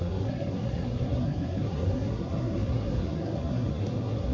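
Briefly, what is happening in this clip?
Cabin noise of an Embraer E190 airliner in flight, heard from a seat beside the wing: a steady, loud rush of airflow and engine noise from its General Electric CF34-10E turbofans, with a steady hum tone running through it.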